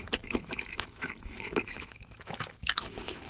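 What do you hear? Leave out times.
Close-miked chewing of a Lotteria Hanwoo beef burger, a run of wet mouth sounds with crisp crunches.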